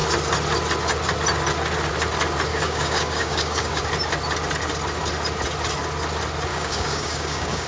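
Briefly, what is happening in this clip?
Heavy earthmoving machine's diesel engine running steadily.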